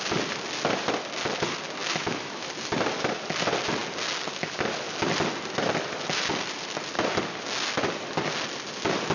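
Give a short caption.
Fireworks display firing a continuous barrage: rising comets and aerial shells bursting.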